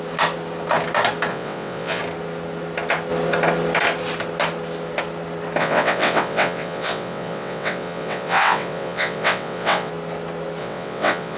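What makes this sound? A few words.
cordless drill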